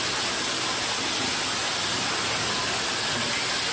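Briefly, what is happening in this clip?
Hot-spring water running steadily into a bath tub and spilling over its rim, an even splashing rush.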